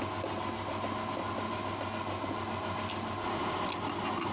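Hand screwdriver driving screws into an aluminium battery box lid, giving a few scattered light clicks of metal on metal over a steady background hum.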